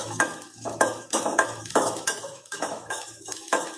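Perforated steel spatula scraping and clinking around a small stainless-steel kadai as it stirs roasting dals and seeds, in quick strokes about two or three a second.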